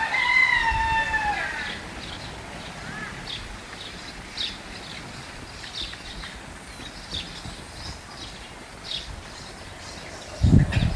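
A large fowl's long pitched call, about a second and a half, right at the start, ending in a falling note. Scattered faint small-bird chirps follow, and a loud low thump comes near the end.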